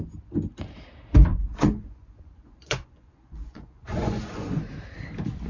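Several knocks and clicks of handling and movement, the loudest a low thump about a second in, followed by a stretch of rustling.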